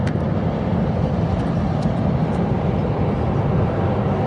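Steady roar of road traffic, with a couple of faint clicks.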